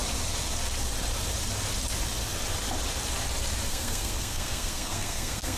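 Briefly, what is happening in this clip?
Cauliflower florets deep-frying in hot oil in a wok: a steady sizzle, with a few faint ticks as the pieces are lifted out with a wire strainer.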